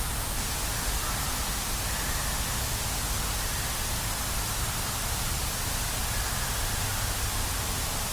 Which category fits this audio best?
Soundscapes > Nature